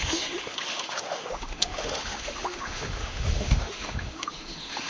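Water splashing and sloshing as a hooked fish is worked in at the water's edge, with scattered light clicks and knocks and a low rumble about three seconds in.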